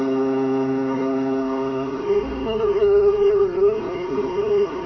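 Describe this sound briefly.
Electric motor and propeller of a converted Eagle II RC trainer, heard from a camera on the airframe, giving a steady whine in flight.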